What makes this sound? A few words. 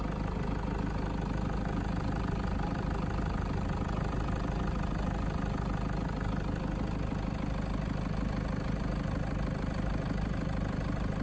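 diesel engine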